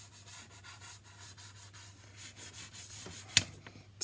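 Soft pastel stick scrubbing on paper in quick repeated strokes, about five a second. One sharp tap comes near the end, then a child starts singing a held note.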